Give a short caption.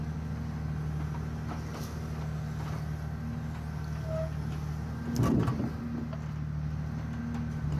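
Forestry forwarder's diesel engine running steadily as its hydraulic crane loads logs, with a few short, loud knocks of logs striking the load.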